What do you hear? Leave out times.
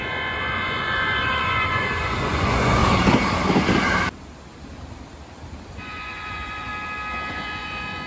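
JR Kyushu 787 series electric train sounding its horn, a steady many-toned chord, in three separate blasts.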